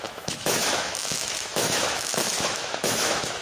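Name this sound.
fireworks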